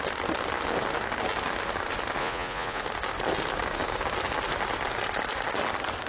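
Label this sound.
firecrackers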